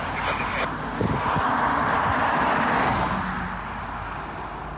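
A car passing close by on the road: tyre and engine noise swells to a peak about three seconds in, then fades away.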